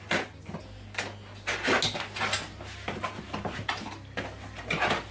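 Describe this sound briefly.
Hands opening the top of a cardboard box: the flaps scrape and rustle, with many scattered clicks and knocks and a couple of short rustling stretches.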